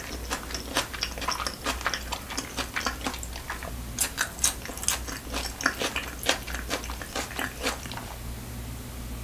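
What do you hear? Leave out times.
A person chewing food close to the microphone.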